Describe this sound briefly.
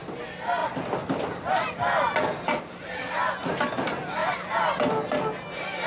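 Spectators in a small stadium crowd shouting and calling out, many short overlapping cries and yells from different voices.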